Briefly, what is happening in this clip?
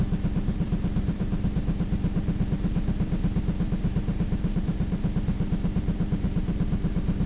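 A steady low mechanical drone with a fast, even pulse.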